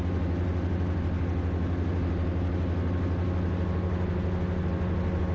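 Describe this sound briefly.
Rotax 582 two-stroke twin-cylinder engine of an X'Air Standard microlight droning steadily in flight, heard from the cockpit, with a deep hum and a steady pitch.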